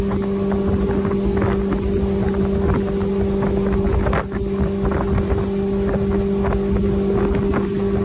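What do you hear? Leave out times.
Motorboat engine running steadily at cruising speed, about 35 mph, a constant drone, with wind buffeting the microphone.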